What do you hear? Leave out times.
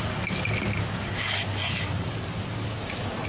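Hands tossing and sprinkling powdered seasoning over strips of raw banana stem on a plate: soft, scattered rustles and squishes.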